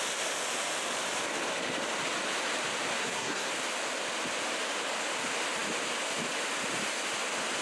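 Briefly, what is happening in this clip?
Typhoon swell surf breaking and washing in over a rocky shore.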